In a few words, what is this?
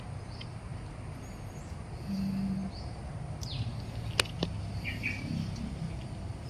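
bird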